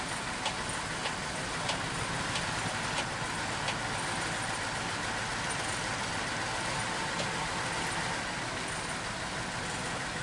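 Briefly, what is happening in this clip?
Heavy diesel engine running steadily.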